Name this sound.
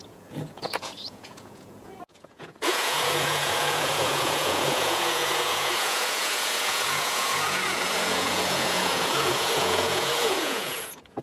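power tools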